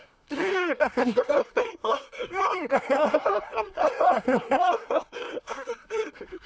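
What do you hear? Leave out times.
Men laughing hard and gasping for breath, with a few short hissing bursts.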